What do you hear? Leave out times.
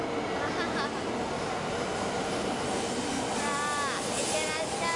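E5 series Shinkansen cars sliding past the platform as the train pulls out, a loud steady rush of wheels and running gear.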